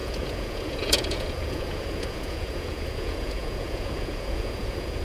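River current running steadily, with a low wind rumble on the microphone and one sharp click about a second in.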